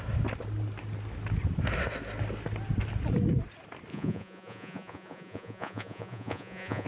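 Wind buffeting the microphone, swelling loudest about three seconds in and then dropping away suddenly, over footsteps on rock and faint voices of people nearby.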